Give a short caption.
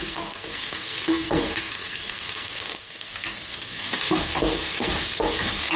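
Chopped onions sizzling in oil in a stainless steel pan, with a spatula stirring them and scraping and tapping against the metal again and again.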